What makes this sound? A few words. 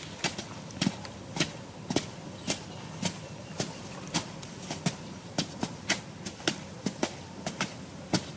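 digging stick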